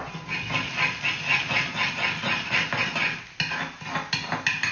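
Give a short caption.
Metal spoon stirring a honey-and-oil dressing in a ceramic bowl.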